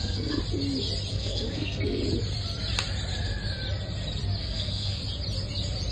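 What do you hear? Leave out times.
Birds cooing in a string of low, repeated calls, with a few thin higher chirps from small birds and a steady low hum underneath.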